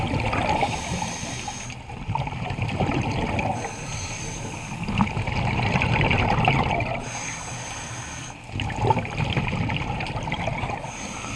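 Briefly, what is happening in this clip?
Scuba diver breathing through a regulator underwater.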